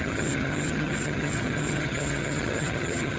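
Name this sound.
insect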